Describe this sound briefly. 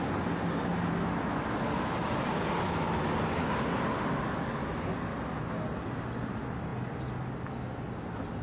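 Road traffic: cars driving past steadily.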